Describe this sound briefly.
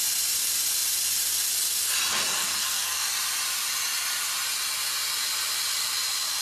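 Steady, high-pitched hiss of the air assist blowing compressed air through the CO2 laser head's nozzle as it cuts plywood.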